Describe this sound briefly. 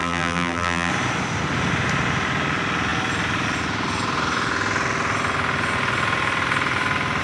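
Busy city street traffic: a steady din of car, truck and motorbike engines passing and idling.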